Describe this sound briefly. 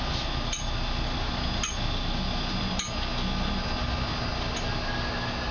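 A boat's engine running steadily under way, mixed with wind and water noise.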